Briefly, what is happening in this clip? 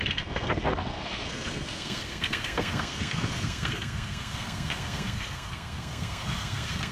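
Wind buffeting the microphone on a sailing catamaran under way, with the rush and splash of waves along the hulls.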